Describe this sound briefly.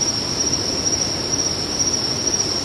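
A steady, unbroken high-pitched chorus of insects chirring, over low background noise, with a few faint ticks.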